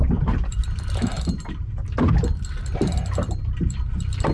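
Spinning reel being wound against a fish on the line, with scattered short knocks and clicks, the strongest about two seconds in, over a steady low rumble of wind and water on an open boat.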